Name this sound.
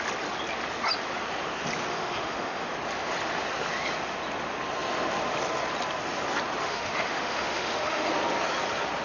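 ferry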